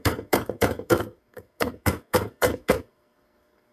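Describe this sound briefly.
Three bursts of quick, sharp knocks: a screwdriver tapping on the plastic housing of a Bosch PSB 550 RE drill to work a part into place.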